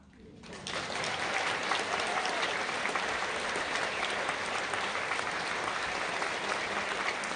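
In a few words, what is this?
applause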